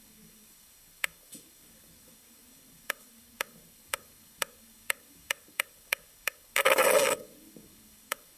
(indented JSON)
{
  "title": "Neufchâteau, Belgique - Abandoned slate quarry",
  "date": "2018-06-09 11:00:00",
  "description": "How to explain this sound ?! It's quite complicate.\nWe are in an underground slate quarry. It's a dead end tunnel.\nIn aim to extract the bad rocks, miners drill into the stone. They make a long drilling, diameter 3 cm, lenght 4 meters. At the end of the drilling, they put some explosive.\nHere, it's a drilling. As it was the end of the quarry (bankruptcy), they didn't explode the rocks. So, the long drilling remains, as this, since a century.\nInside the stone, there's a spring.\nWater is following a strange way inside the fracking.\nThis is the sound of the water inside the drilling.",
  "latitude": "49.84",
  "longitude": "5.41",
  "altitude": "414",
  "timezone": "Europe/Brussels"
}